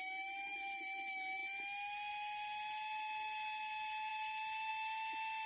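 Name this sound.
electric motor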